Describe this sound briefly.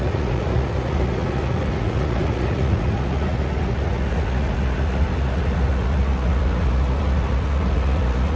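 Steady, loud running noise of an outdoor air-conditioner condensing unit heard close up, a low rumble of fan and compressor.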